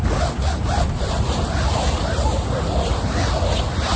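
A brush scrubbing a trampoline mat in quick, repeated back-and-forth strokes.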